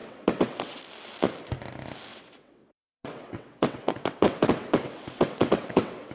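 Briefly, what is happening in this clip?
Fireworks display.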